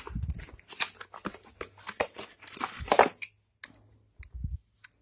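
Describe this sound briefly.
A cardboard box and its packing rustling and crinkling as they are opened and a crankshaft is lifted out.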